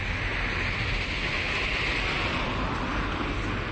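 Street traffic: a passing car's tyre noise swells to its loudest about halfway through and then fades, over a low steady rumble.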